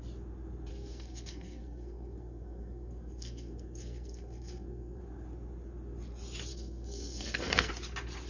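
Paper rustling as a lined notebook page is handled and turned, with two sharper crackles in the last few seconds, over a steady low hum.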